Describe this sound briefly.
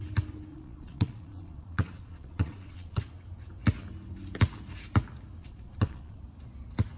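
Basketball dribbled on a hard outdoor court.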